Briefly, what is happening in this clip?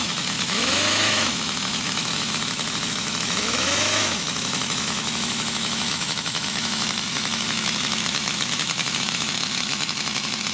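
Miniature scale-model Ford 300 inline-six gasoline engine running.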